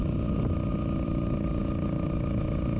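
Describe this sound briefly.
HD3 cafe racer motorcycle engine under way.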